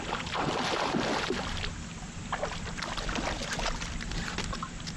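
A hooked trout splashing and thrashing at the surface of a pond as it is reeled in, loudest in the first second and a half, then scattered short splashes and flicks of water as the fish is lifted out.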